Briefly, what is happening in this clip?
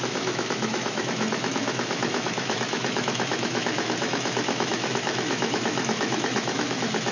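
Automatic polishing-wheel sewing machine running steadily, its needle stitching a spiral seam through a cloth buffing wheel with a rapid, even clatter.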